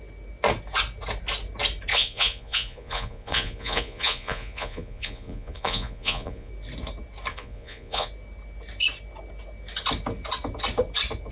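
Quick, irregular small clicks and ticks of a precision screwdriver turning tiny screws into a MacBook Pro's aluminium bottom case. They start about half a second in, pause briefly in the middle and pick up again.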